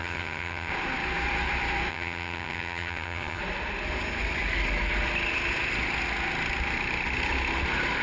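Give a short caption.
Onboard sound of a go-kart driving at speed around an indoor track: the kart running steadily, with low wind buffeting on the camera microphone.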